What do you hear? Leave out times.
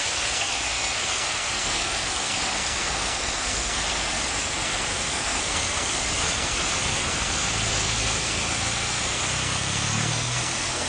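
Water from the Fontana dell'Acqua Paola pouring out of its spouts into the stone basin, a steady rush.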